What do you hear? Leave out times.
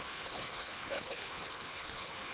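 DeWalt router spindle on a Shapeoko 3 CNC running a 1/8 inch bit, cutting the first pass in a wooden project box: a high whine over a cutting hiss.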